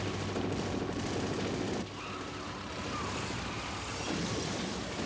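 Sustained rapid automatic gunfire: several machine guns firing long bursts together, with a brief dip about two seconds in.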